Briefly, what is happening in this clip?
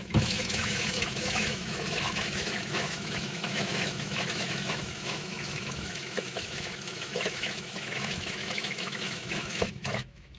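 Water splashing and trickling, with many irregular clicks and scrapes as something is washed.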